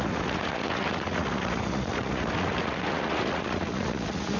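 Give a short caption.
Quadcopter drone's motors and propellers humming steadily.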